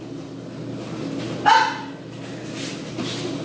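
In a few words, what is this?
shout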